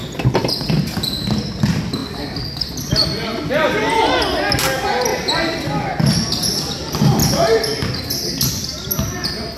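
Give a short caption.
A basketball bouncing on a hardwood gym floor during play, with the hall's echo.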